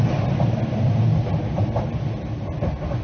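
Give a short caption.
Passenger train heard from inside the carriage while moving: a steady low rumble of wheels on rails with occasional rail-joint clicks.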